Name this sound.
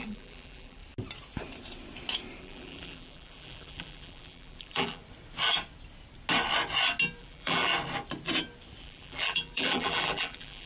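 tongs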